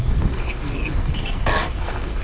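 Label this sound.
wind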